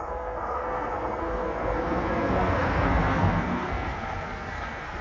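A passing train: a loud rushing noise that swells to a peak a little past the middle and then eases off.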